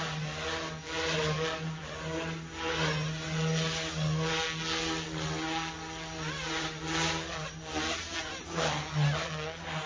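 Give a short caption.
Goosky S2 micro RC helicopter flying, its electric motor and rotor blades giving a steady buzz with a whine that rises and falls again and again as the throttle and blade pitch change through manoeuvres.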